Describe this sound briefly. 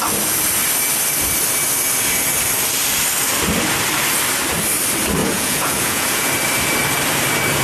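Steady factory machinery noise: a constant hiss with scattered clacks and knocks.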